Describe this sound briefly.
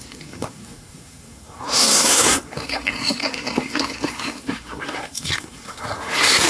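Instant ramen noodles slurped from a small bowl in four loud slurps.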